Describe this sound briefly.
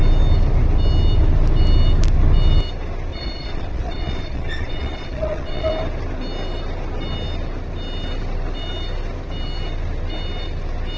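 Truck's reversing alarm beeping steadily as the tractor-trailer backs up, over the diesel engine running low.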